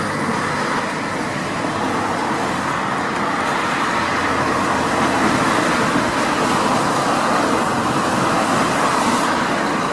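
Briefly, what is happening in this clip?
Steady outdoor background of distant motor traffic.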